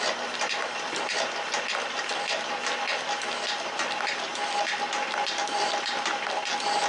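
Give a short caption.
Metal shaper running, its ram driving the cutting tool back and forth across the port face of a hard cast steam engine cylinder: a steady mechanical clatter full of sharp ticks over a steady whine.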